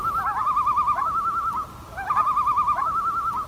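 A bird's rapid, wavering call, given twice, each phrase about two seconds long and opening with a few quick rising notes.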